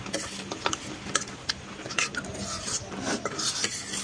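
Forks and spoons clinking and scraping against steel plates as spicy noodles are eaten, with slurping and chewing.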